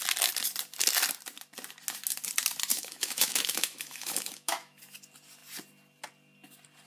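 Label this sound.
foil wrapper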